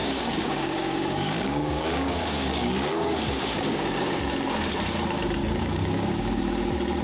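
Porsche 996's flat-six engine running just after starting, revved up and down several times before settling to a steady idle. The mechanic thinks the throttle cable is routed wrong, because the throttle body does not return all the way.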